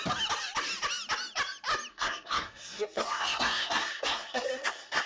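People laughing hard and loudly, in quick high-pitched bursts of breathy laughter, right after a man has been whacked with a rubber dog toy.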